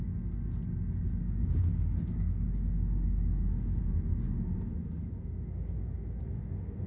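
Steady low rumble of a moving passenger vehicle, with faint scattered rattles and ticks.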